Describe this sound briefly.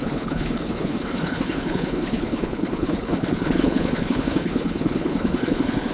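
Embroidery machine stitching, its needle striking in a rapid, even rhythm.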